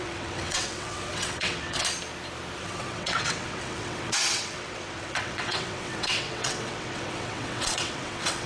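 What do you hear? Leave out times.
A wrench working the footrest hanger bolts on a motorcycle frame: irregular sharp metal clicks and clinks.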